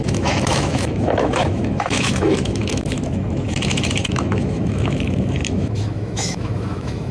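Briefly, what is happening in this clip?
Crinkling, crackling and tearing of a Chapaghetti instant cup noodle's packaging as its paper-foil lid is peeled back, in a string of short sharp clicks and rustles, over a steady low hum.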